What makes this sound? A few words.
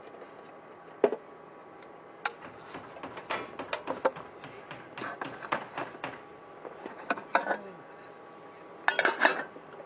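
water pouring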